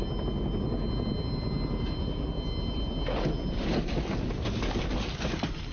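Heavy rumble of a small helicopter inside the cockpit, its rotor and engine running as it comes down low. About three seconds in, the touchdown in tall dry grass: a burst of scraping and rustling as the skids hit and slide through the brush, lasting a couple of seconds before it eases.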